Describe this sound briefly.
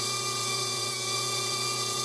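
Air die grinder mounted in a lathe tool post running at speed with a steady high whine and hiss, touch-grinding a No. 5 Morse taper adapter that turns slowly on the lathe in reverse.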